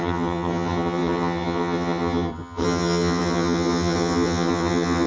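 Small handheld electric air blower running steadily with a high whine, blowing air into a fire at the base of a log stove. About two seconds in it cuts out for a moment, then comes back slightly louder.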